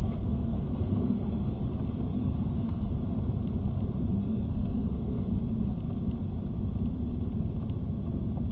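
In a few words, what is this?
airplane engine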